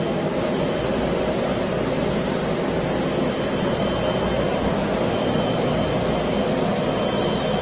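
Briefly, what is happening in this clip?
Industrial plastics-processing machinery running at a steady pace: a loud, even mechanical rush with faint steady high tones and no change in level.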